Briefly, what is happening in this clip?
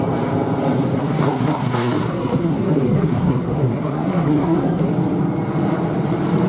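Airbus A320-216's CFM56 turbofan engines at climb power on a departure overhead.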